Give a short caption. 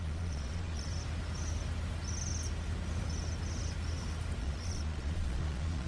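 A flock of small birds giving many short, high, thin calls, scattered throughout, over a steady low rumble.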